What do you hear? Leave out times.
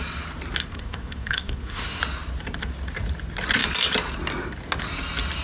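Hard plastic 3D crystal puzzle pieces clicking and clacking as they are pushed together by hand, a stiff piece being forced that won't seat. Scattered sharp clicks.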